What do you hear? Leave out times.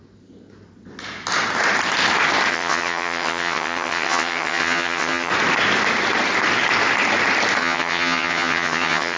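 Concert hall audience applauding.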